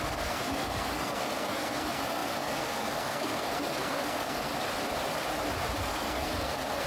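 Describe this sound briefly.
Water fountain splashing and falling steadily, an even, unbroken rush of water.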